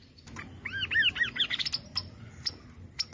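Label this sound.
babbler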